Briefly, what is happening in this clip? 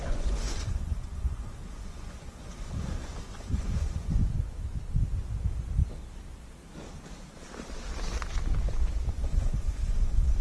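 Irregular low rumbling and buffeting from wind and handling on a camera microphone.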